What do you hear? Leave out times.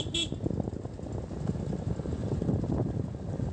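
Motorcycle ride on a rough mountain road: a steady rumble of engine, wind and road.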